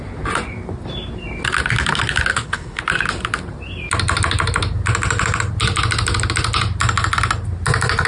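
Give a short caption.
Keychron Q11 split mechanical keyboard.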